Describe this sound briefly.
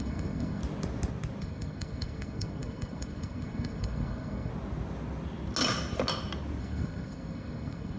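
Metal mesh sieve sifting flour into a glass mixing bowl: a run of light, rapid ticks from tapping the sieve.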